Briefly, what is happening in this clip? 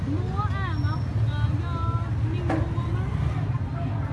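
Street ambience: voices talking over a steady low rumble of traffic.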